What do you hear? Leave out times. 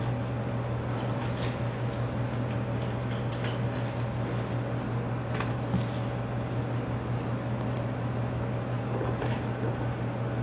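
Plastic food containers and utensils being handled, with scattered clicks and knocks.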